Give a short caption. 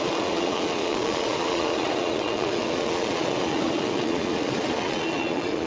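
A double-deck commuter train passing close by: a whine slowly falling in pitch as it approaches.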